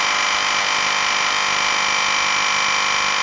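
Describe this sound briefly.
Oil-drained hermetic refrigerant compressor motor under power with its Clixon overload and thermal switch overridden, giving a loud, steady electrical hum and buzz that holds unchanged throughout. It is being run deliberately to burn out its windings.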